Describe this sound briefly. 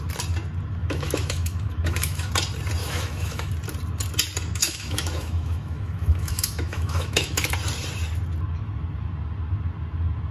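A spoon knocking and scraping against a cooking pot as a seafood boil of crab, shrimp, corn and sausage is stirred and tossed, in irregular clinks over a steady low hum.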